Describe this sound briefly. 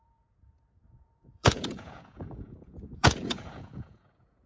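Bushmaster XM15-E2S AR-15 firing 5.56 rounds semi-automatically.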